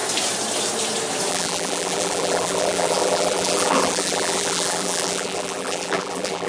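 Kitchen sink tap running steadily while hands are washed under it, with a few short knocks, the loudest about four seconds in.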